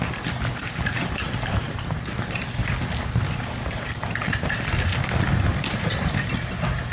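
Horse loping on soft arena dirt: faint, muffled hoofbeats with scattered sharp clicks.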